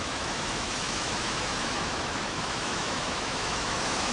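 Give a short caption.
Steady hiss of light rain mixed with a low hum of distant traffic, slowly growing louder.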